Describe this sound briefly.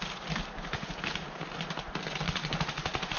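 Footsteps crunching and crackling through dry leaves, twigs and brush on a forest floor, a quick irregular run of small crisp clicks and soft thuds.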